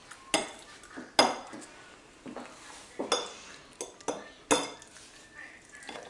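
Metal fork clinking against a ceramic dinner plate as food is picked up: about half a dozen sharp, irregularly spaced clinks, each with a short ring.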